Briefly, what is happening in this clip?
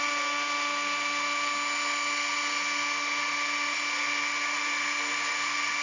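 CNC router spindle running at a steady whine, with the hiss of its bit milling wood.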